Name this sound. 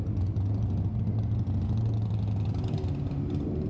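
motorcycle engine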